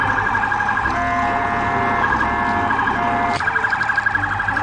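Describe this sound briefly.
Police car siren sounding continuously in a fast, wobbling warble.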